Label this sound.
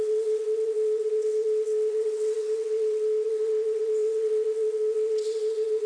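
tone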